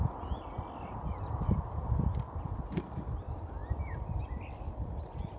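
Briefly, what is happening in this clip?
Wind buffeting the microphone of a camera on a moving bicycle.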